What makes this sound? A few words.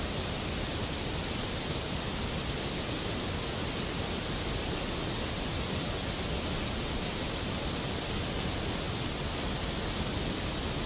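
waterfall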